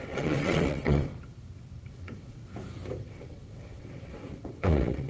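Hands handling a bare GY6 scooter engine on a table: rustling and knocking against the metal casing, with a click a little over half a second in and one sharp knock about four and a half seconds in.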